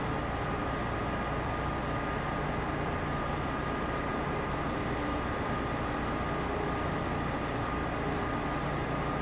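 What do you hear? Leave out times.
Lugger truck's diesel engine running steadily, with a constant high whine on top of its low rumble.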